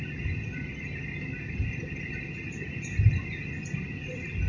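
Jet airliner cabin while taxiing: a steady high whine from the engines at idle, with a dull low thump about every second and a half as the wheels roll over taxiway joints, the loudest a little past the middle.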